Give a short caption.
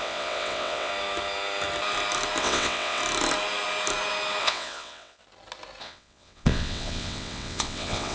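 Electric hand mixer beating whipping cream toward stiff peaks.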